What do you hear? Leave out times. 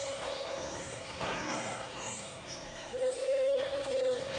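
Birds in a barn.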